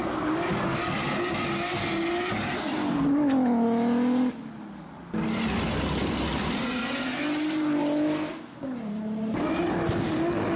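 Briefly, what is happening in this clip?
Toyota Chaser JZX100's turbocharged 1JZ straight-six revving hard while drifting.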